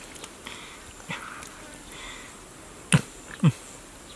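Soft wet squelching of hands working in mud and slippery catfish, with two short, sharp wet slaps about three seconds in, half a second apart.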